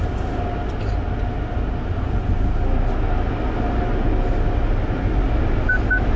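Steady low mechanical rumble of a tunnel car wash's conveyor and equipment, heard from inside a car waiting at the entrance. There are two short high beeps near the end.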